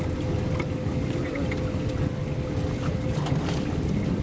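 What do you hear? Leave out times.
Wind rumbling on the microphone out on open water, with a steady low hum underneath.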